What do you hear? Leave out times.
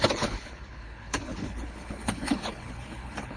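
Irregular clicks and taps of a dash cam power cable and plastic dashboard trim being handled as the cable is tucked in, over a low steady hum.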